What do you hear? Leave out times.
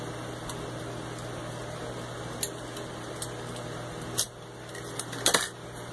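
Small plastic and metal parts of a 3D printer's extruder carriage clicking and knocking as they are handled, over a steady low electrical hum. A handful of separate clicks.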